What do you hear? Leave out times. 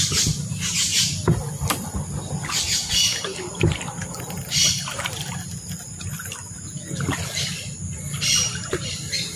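Gillnet being hauled and sorted over the side of a wooden canoe: irregular water splashes and drips, with scattered light knocks against the hull.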